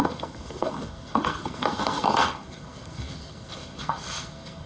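A few light clicks and scrapes of a kitchen utensil against a plastic tub as softened butter is scooped into it on a kitchen scale, the loudest knock about two and a half seconds in, then quiet.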